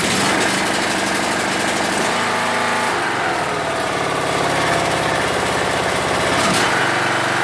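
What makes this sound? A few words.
riding mower engine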